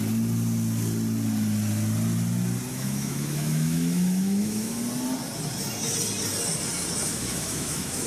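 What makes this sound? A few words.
car engine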